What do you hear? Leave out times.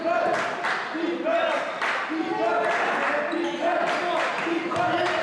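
Basketball bouncing on a gym's hardwood court as it is dribbled and played, among voices of players and spectators, echoing in a large hall.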